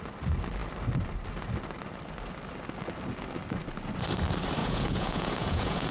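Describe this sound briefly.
Rain falling in a thunderstorm, with drops striking close to the microphone as sharp ticks.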